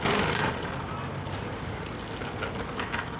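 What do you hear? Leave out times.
Street ambience.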